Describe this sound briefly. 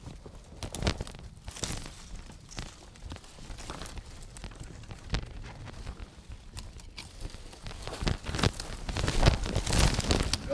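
Dry twigs and brush crackling, snapping and rustling as someone forces a way through dense, leafless shoreline undergrowth.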